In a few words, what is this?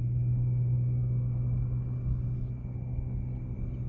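motor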